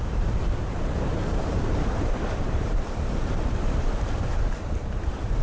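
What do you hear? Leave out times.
Ocean swell surging and breaking against a rock ledge, a steady rush of surf, with wind buffeting the microphone.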